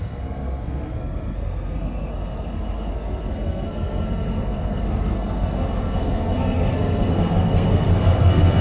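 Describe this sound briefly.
Trains passing on the tracks: wheels squealing in steady high tones with a quick run of sharp clicks.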